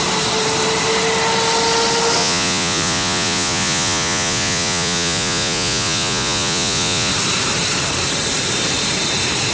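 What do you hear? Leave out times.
F-22 Raptor jet engines idling on the ramp: a steady rushing hiss with a faint high turbine whine.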